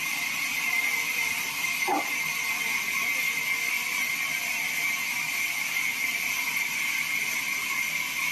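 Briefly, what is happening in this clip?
Vertical band saw running and cutting through a wooden slab, a steady high whine over noise.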